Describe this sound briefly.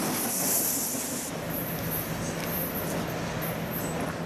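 Norfolk Southern freight train 25R passing, led by GE diesel locomotives.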